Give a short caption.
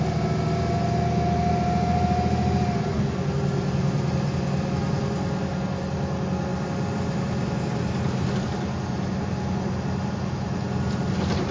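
MAN Lion's City bus running along the road, heard from inside the passenger cabin: a steady engine hum with a whine that rises slowly in pitch for most of the time.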